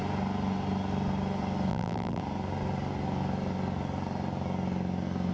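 Diesel Ford Super Duty pickup idling at the pulling sled, a steady low drone that holds one pitch.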